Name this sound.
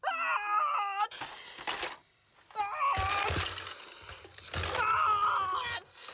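LEGO bricks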